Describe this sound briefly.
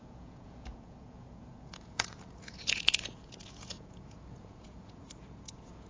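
Eggs being cracked and separated by hand.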